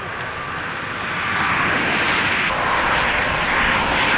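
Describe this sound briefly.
Engine noise.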